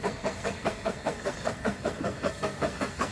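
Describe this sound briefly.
Narrow-gauge steam tank locomotive working a train.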